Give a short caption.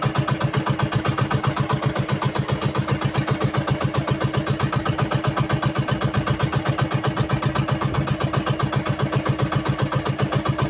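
Fishing boat's small inboard engine running steadily at low speed, with a fast, even chugging pulse.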